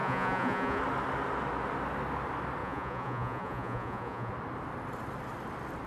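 Street traffic: a passing motor vehicle's engine hum and tyre noise, fading away gradually.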